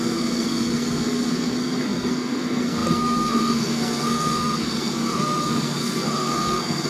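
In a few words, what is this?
reversing alarm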